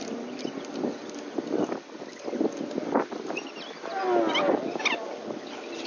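Scattered light clicks and knocks of hands working the weather station's metal mast and mounting bracket at the roof edge, with one sharper click about two and a half seconds in. A short run of calls falling in pitch sounds a little after the middle.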